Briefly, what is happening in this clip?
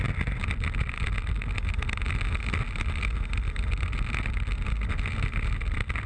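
Iceboat sailing fast over the ice, heard from a camera mounted on its hull: a steady rushing rumble of wind on the microphone and the runners on the ice.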